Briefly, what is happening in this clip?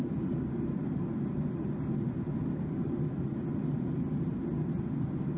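Steady airliner cabin noise heard from a window seat: the low, even rush of the jet engines and the air streaming past the fuselage.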